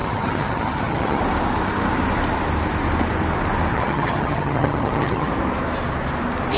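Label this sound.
traffic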